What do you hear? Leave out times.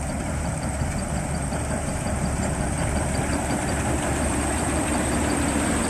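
Maxxi Bimo 102L combine harvester running steadily under load as it cuts and threshes standing rice.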